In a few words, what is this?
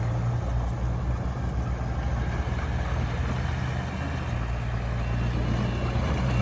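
diesel engine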